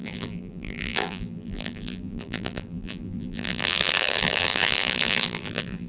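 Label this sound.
foil wrapper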